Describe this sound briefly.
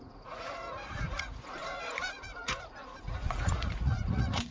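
A large flock of Canada geese honking overhead and around the decoys, many calls overlapping without a break, with low rumble on the microphone at times.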